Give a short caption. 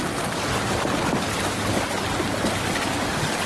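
Steady rush and splash of river water churned around a 4x4's wheels as it drives through a shallow, fast-flowing river, with a few brief louder splashes.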